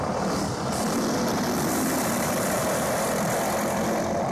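A pack of dirt-track racing karts with small single-cylinder flathead engines running hard as they pass close by. The engines blend into one loud, steady engine noise that swells about a second in.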